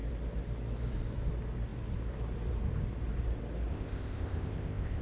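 Small motorboat's engine running on the river, a steady low drone.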